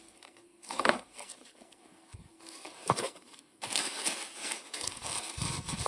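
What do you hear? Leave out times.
White wrapping paper rustling and crinkling as it is folded inside a cardboard shoebox, with a few sharp knocks of cardboard being handled.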